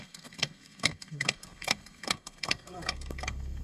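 Sharp, irregular clicks and clinks, several a second, as of metal parts being handled at a car wheel. A voice is heard briefly in the second half, and about three seconds in a low steady hum sets in.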